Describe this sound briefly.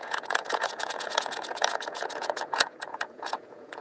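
Hand tools working on the two 10 mm bolts that secure a clutch master cylinder: a ratchet clicking in quick runs, mixed with metallic rattles and scrapes of the socket and bolts.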